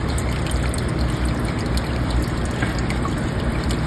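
Aquarium water trickling steadily, with a few faint drips.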